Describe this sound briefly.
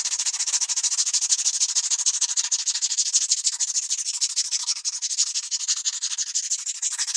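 A strip of sandpaper pulled rapidly back and forth around a wooden knife handle, shoeshine-style, making a fast, even rasping rub.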